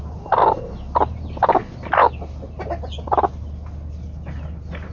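Broody Cheonggye (green-egg) hen giving a run of short clucks, about seven in the first three and a half seconds before she falls quiet: a warning to keep away from the eggs she is sitting on.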